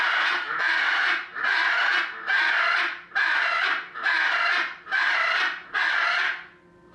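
Parrot screaming: a regular series of loud, harsh calls, about one a second, stopping about six and a half seconds in. The owner complains about the noise.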